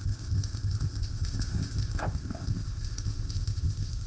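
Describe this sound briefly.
Sea water sloshing and gurgling around a camera during a freedive, in irregular surges.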